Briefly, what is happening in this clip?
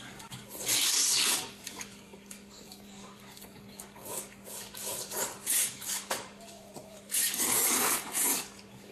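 Noodles being slurped up from chopsticks.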